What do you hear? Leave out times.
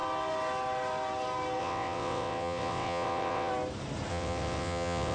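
BNSF freight locomotive's air horn sounding a chord in four blasts, long, long, short, long: the standard grade-crossing signal.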